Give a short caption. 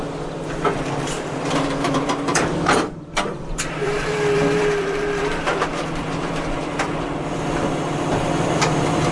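Semi truck's diesel engine idling steadily, with a few short knocks over it.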